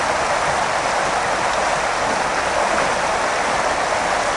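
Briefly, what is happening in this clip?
Running water of a stream, a steady, even rushing that does not change.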